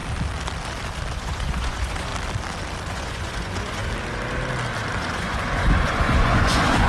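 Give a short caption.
Steady rain falling on wet pavement and road.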